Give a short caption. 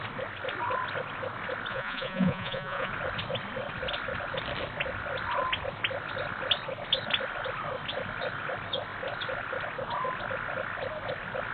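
A night chorus of frogs: a fast, even run of pulses.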